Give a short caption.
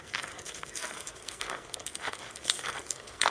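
Footsteps on a gravel path at a steady walking pace, a run of short, regular crunches.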